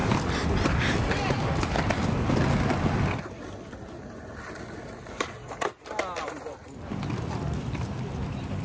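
Skateboards on a walkway: a few sharp clacks of boards striking the ground, close together about five to six seconds in, with voices. Before and after this, a louder steady rushing noise.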